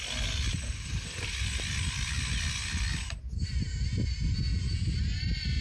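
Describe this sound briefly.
Kabolite 336GC scale RC hydraulic excavator working: a steady mechanical whine from its pump and drive, with crackling and scraping as the bucket digs into soil.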